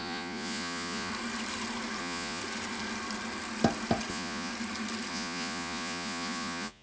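Tap water running in a steady stream onto a perforated stainless-steel steamer plate over a bowl of sprouting mung beans, rinsing them. There are two light knocks a little past halfway, and the flow stops abruptly near the end.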